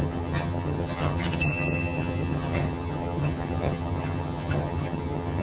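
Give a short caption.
An escalator running with a steady low hum and a few light clicks.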